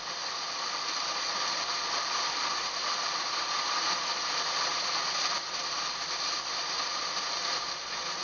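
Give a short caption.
Wind rushing and buffeting over an action camera in a waterproof case, strapped to the outside of a Pontiac Fiero at track speed.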